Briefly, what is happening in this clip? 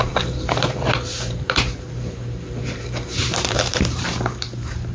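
Hard plastic pieces of a Schleich Farm World toy chicken coop being handled and fitted together: scattered small clicks and knocks, with crinkling rustles of plastic packaging.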